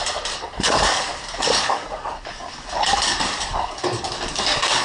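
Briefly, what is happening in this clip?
A welded-wire cage trap holding a feral hog being dragged over grass and dirt: irregular scraping and rattling of the metal panels in uneven bursts.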